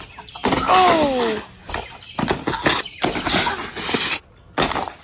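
Trick scooter knocking and clattering, then the crash of a fall, with the rider and scooter hitting the tarp-covered ground in several sharp impacts. About a second in there is a brief tone that slides down in pitch.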